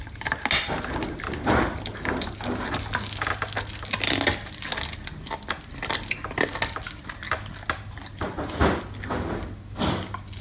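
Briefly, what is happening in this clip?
A dog gnawing a raw marrow bone: irregular crunching, scraping and sharp clicks of teeth on bone.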